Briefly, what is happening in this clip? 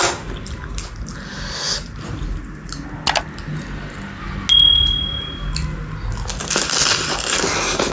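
Close-miked eating: crisp pani puri shells cracking and being chewed.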